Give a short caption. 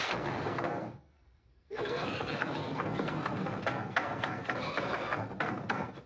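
Horror-film soundtrack of a violent scene.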